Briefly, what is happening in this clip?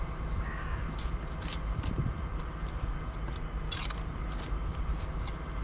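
Bricklayer's steel trowel scraping and knocking as mortar is scooped from a steel wheelbarrow and blocks are set, a handful of sharp clicks and scrapes. Under it runs a steady low mechanical drone.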